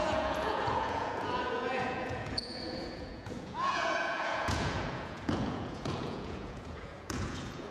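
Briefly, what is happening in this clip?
Basketball bouncing on a wooden gym floor, the sharp knocks echoing in a large hall, amid players' voices calling out during play.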